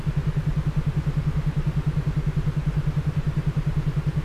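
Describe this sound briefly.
A steady low droning tone with a fast, even pulsing, over a constant hiss of noise. It is a brainwave-entrainment beat, the kind of tone track made for headphone listening to induce a mood or sensation.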